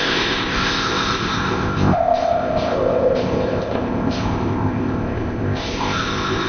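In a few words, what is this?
subway train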